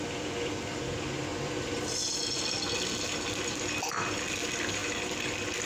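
An egg hitting hot oil on a flat iron griddle (tawa) and frying: sizzling starts about two seconds in and keeps hissing. A sharp clink about four seconds in.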